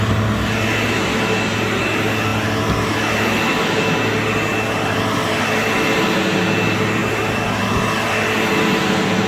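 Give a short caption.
Sebo X4 upright vacuum cleaner running steadily while vacuuming carpet.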